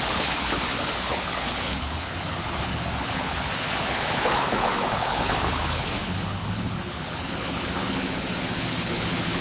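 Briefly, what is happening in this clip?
Street traffic: cars driving slowly past, their engine and tyre noise swelling and fading as each one goes by.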